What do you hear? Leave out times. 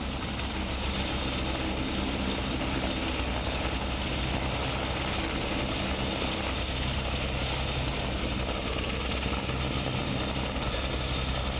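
Aircraft engine noise.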